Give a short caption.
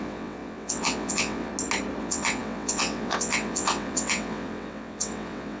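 Computer keyboard and mouse clicks: single clicks spaced out, with quick runs of key presses, over a faint steady hum.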